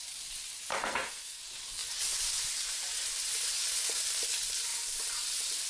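Sliced onion with garlic and ginger sizzling in hot oil in a wok as it is stirred with a wooden spatula. There is a brief knock a little over half a second in, and the sizzle grows louder about two seconds in.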